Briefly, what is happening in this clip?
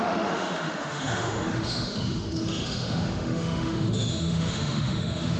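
Basketball court sounds during play: a ball bouncing on the hardwood and repeated short, high sneaker squeaks.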